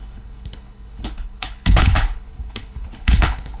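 Typing on a computer keyboard: an irregular run of keystrokes, with two louder, heavier strokes about two seconds and three and a quarter seconds in.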